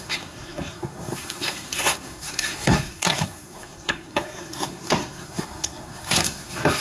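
Irregular clicks, taps and light knocks of gloved hands working the wiring connectors and terminals on an electric car's drive motor. The sharpest knock comes about two and a half seconds in, and a cluster of clicks comes near the end.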